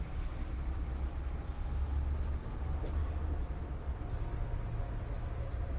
dresden, st.petersburgerstr, tram stop synagoge
tram arriving, passengers leaving, doorbell, departure
soundmap d: social ambiences/ in & outdoor topographic field recordings